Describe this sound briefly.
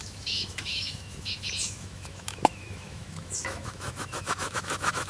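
Hands working dry maida flour with ajwain and salt for samosa dough: light rustling.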